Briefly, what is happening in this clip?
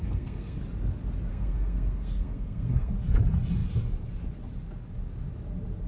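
Car driving on a rain-wet road heard from inside the cabin: a steady low rumble of engine and tyres.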